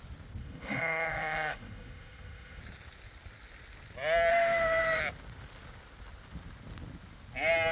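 A sheep bleating three times, each call about a second long and a few seconds apart, the middle one the loudest.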